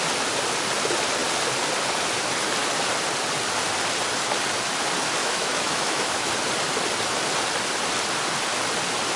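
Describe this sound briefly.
Water falling at a rapid rate underground: a steady, unbroken rush of falling water.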